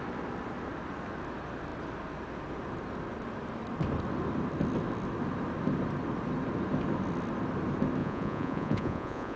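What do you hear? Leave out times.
Steady road and engine noise heard inside a moving car at road speed.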